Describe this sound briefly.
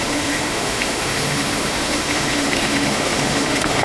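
Small waterfall running weakly in its summer low flow, a steady trickle and pour of shallow water over rock.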